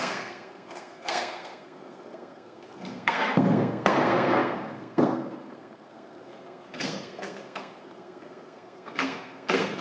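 Sheet-metal case of a small projector-computer being opened and handled by hand: a string of about a dozen clunks and knocks off the metal box, each fading quickly, with a longer scraping rub about three seconds in.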